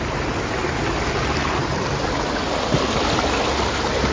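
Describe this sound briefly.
Steady rushing of a mountain stream, an even, unbroken wash of water noise.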